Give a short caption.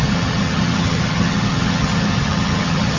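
A steady low machine hum with two low tones, unchanging in pitch and level.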